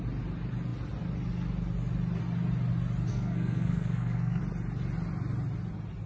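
A motor vehicle's engine hums steadily, growing louder to about three and a half seconds in and then fading, over an even hiss of rain.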